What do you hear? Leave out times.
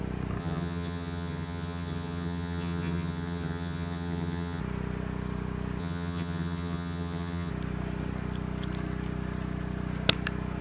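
A steady low motor hum runs throughout.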